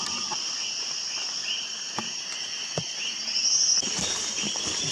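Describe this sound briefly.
Rainforest insect chorus: a steady high-pitched buzzing and trilling in two bands.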